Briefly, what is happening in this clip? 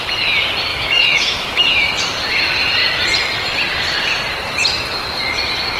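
Several birds chirping and calling, with many quick downward-sweeping calls and a thin steady high tone over a background hiss.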